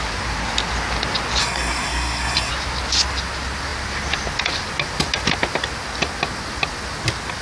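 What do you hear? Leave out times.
Scattered sharp clicks and ticks, irregular and sometimes in quick clusters, over a faint steady hiss.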